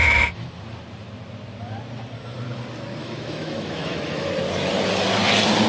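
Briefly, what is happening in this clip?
Racing trucks' turbodiesel engines as the pack accelerates away from a standing start.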